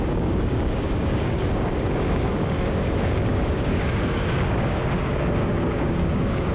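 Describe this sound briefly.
Suzuki Raider 150 Fi motorcycle on the move, wind rushing over the microphone as a steady heavy rumble, with the engine's hum faintly underneath.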